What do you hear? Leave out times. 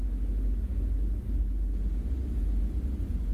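A steady, low rumbling drone that holds at an even level throughout, with no distinct events.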